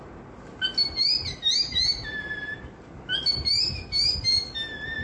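A girl imitating a cockatiel's call with her voice: two whistled phrases of quick chirping notes that rise and fall, each ending on a longer held note.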